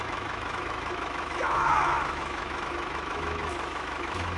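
Tractor engine running steadily with a low chugging, with a brief louder burst of noise about two seconds in.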